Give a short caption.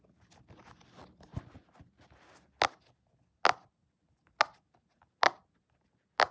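Green silicone pop-it fidget toy being pressed, its bubbles popping one after another.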